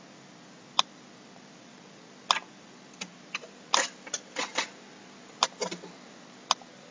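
Computer mouse clicking: single sharp clicks about a second apart, with a quick run of several clicks around the middle.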